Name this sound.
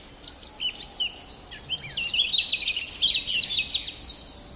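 bird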